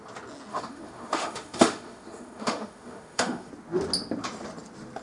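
Scattered short knocks and scuffs, seven or eight of them, the loudest about two seconds in, with a brief high chirp about four seconds in.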